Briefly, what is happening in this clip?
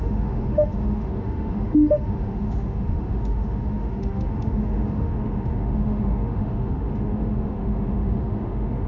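Steady road and engine rumble heard from inside a car cruising on a highway.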